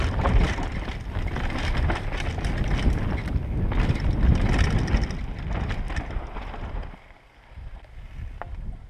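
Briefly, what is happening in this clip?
Mountain bike descending a rough dirt trail: tyres rumbling over dirt and roots, with the bike rattling and knocking over bumps and wind rushing over the microphone.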